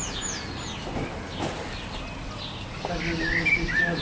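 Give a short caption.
Songbird singing.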